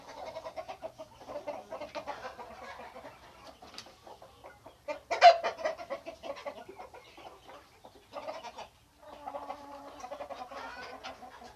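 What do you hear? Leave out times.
A flock of white Australorp chickens clucking and calling on and off.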